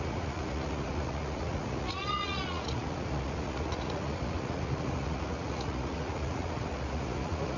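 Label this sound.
sheep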